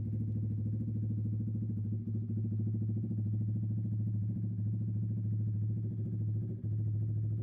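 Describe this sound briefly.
Yamaha Sniper 155R's single-cylinder four-stroke engine idling steadily through an SC Project carbon slip-on exhaust, an even exhaust note with no revving.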